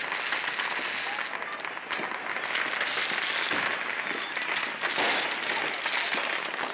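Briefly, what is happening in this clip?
Consumer fireworks crackling continuously.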